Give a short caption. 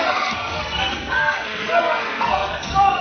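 Basketball game on a hardwood gym court: the ball bouncing repeatedly on the floor, sneakers squeaking in short glides, and players' and spectators' voices, all echoing in the hall.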